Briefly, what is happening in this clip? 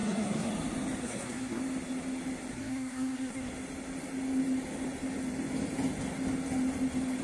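Freight train of tank wagons hauled by an electric locomotive passing close by.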